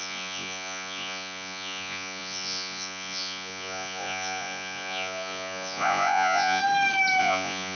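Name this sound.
rooster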